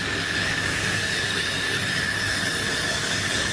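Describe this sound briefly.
F-16 fighter's jet engine running as the jet taxis in: a steady high turbine whine throughout.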